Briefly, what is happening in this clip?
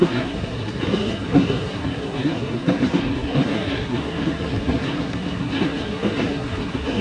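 Ohmi Railway 220-series electric car with nose-suspended (tsurikake) traction motors running at speed, heard from inside the car: a steady motor and gear hum under the clickety-clack of the wheels over rail joints.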